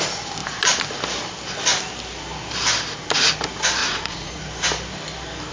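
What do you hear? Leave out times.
Cardboard box handled and turned over in the hands: light rubbing and scraping of fingers against the box, with a few sharp clicks.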